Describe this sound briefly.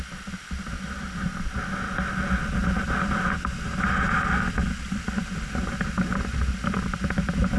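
Rumbling, buffeting noise on a head-worn camera's microphone as the wearer scrambles over rock, over the trickle and splash of a small stream running down the rocks.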